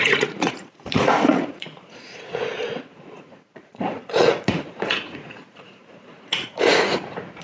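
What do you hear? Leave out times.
Wet mouth and hand sounds of eating curry and rice by hand.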